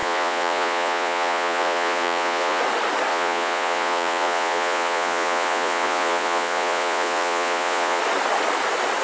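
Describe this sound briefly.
Steady rush of bayou water running over and around shallow rocks, an even hiss with no breaks.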